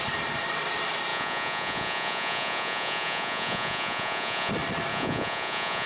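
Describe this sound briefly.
Steady loud hiss and rumble from a steam train.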